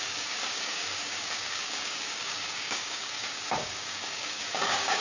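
Broccoli stir-fry sizzling steadily in a frying pan over medium heat, with a few sharp clicks and knocks of a utensil in the second half.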